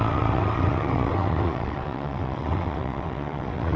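Honda 160 cc single-cylinder motorcycle engine running as the bike rolls off slowly, a steady low hum that eases a little after about a second and a half.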